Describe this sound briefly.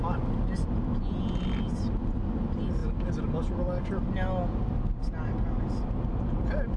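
Steady road and engine noise of a car driving at highway speed, heard from inside the cabin as a continuous low drone.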